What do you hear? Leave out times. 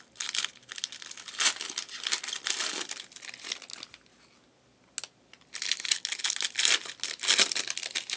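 Foil trading-card pack wrappers crinkling and tearing as packs are ripped open and cards handled, in irregular bursts.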